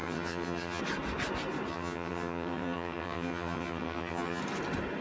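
Small foam applicator pad rubbed in quick repeated strokes over a black plastic Triumph Sprint ST 1050 trim panel, working in trim restorer, over the steady hum of a fan heater. One sharp click about four seconds in.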